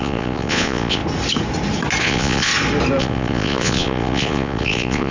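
Tennis balls being struck by rackets on the courts: a series of sharp pops at irregular intervals, some near and some farther off.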